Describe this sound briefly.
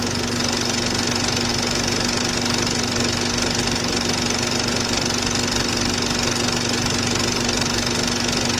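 Cine film projector running, a steady mechanical whir and clatter with a constant hum that does not change.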